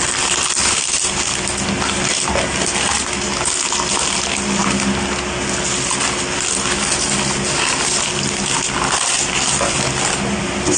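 Bubble wrap and a plastic courier pouch crinkling and rustling as they are handled and unwrapped, in irregular bursts of crackle.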